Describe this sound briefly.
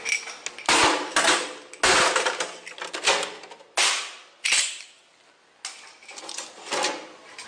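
A series of loud, sharp bangs or knocks, about a dozen, irregularly spaced.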